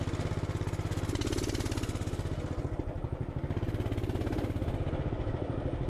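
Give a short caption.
Small off-road engine running steadily as the machine rides along a dirt trail, its low firing pulses continuous, with wind rush on the microphone rising and falling.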